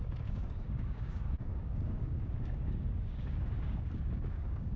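Wind rushing over the microphone of a mountain bike ridden fast down a dirt trail, a heavy steady rumble with scattered light clicks and rattles from the bike.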